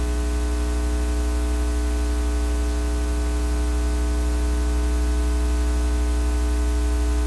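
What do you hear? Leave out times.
Steady electrical hum with a constant hiss over it, unchanging throughout.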